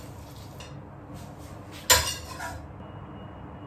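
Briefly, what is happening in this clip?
Stir-fried tofu being scraped out of a stainless steel frying pan onto a plate with a metal spatula.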